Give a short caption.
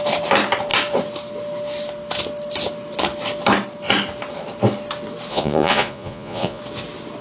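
Tibetan singing bowl ringing out with one steady tone, slowly fading. Over it, a deck of oracle cards is shuffled by hand, making clusters of quick card snaps and rustles.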